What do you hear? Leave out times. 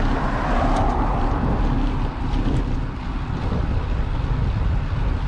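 Wind buffeting the microphone of a bicycle-mounted camera while riding, a steady low rumble.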